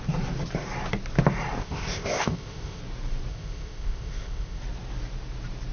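A flat paintbrush wiping and scraping across a canvas in a few short strokes in the first couple of seconds, then only a steady low hum.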